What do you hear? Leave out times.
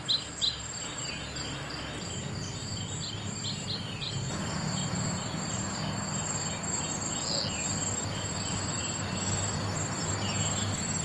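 Forest insect chorus: a steady high drone.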